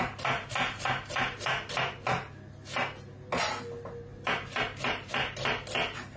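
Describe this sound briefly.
Kitchen knife chopping onions on a wooden chopping board.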